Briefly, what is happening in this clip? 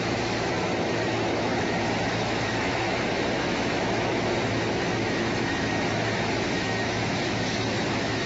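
Mil Mi-17 helicopters running at close range: the twin turboshaft engines whine and the main rotors turn, loud and steady, with a thin high whine held throughout.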